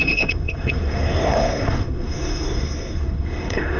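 A metal detector beeping in rapid pulses of one high pitch, about ten a second, stopping within the first second: the signal of a target at very close range. Faint rustling follows, with one sharp click near the end.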